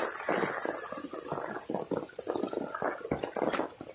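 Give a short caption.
Floodwater of a swollen hill stream, loud and rushing as it pours over a road crossing.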